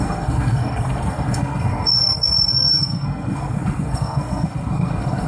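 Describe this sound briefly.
Steady rumble of street traffic: cars, motorcycles and motorcycle tricycles.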